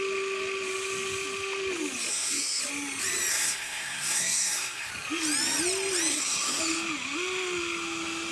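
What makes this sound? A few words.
RC excavator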